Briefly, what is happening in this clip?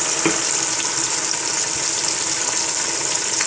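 Eggs and tomato slices frying in oil in a pan: a steady sizzle.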